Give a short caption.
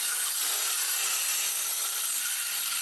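Handheld circular saw ripping along a wooden board.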